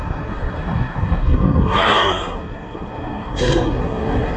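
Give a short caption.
Steady low outdoor rumble of flowing river water and traffic on a road bridge.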